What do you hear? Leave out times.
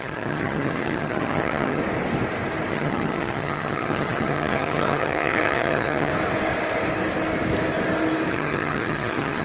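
Jet airliner engines: a steady rushing noise with a held tone underneath.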